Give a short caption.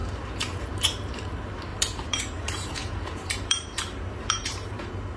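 Close-miked eating: wooden chopsticks clicking and scraping against a ceramic bowl and plate in many light, irregular clicks, with chewing and slurping from the bowl, over a steady low hum.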